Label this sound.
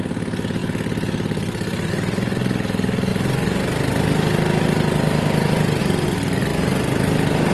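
gas engine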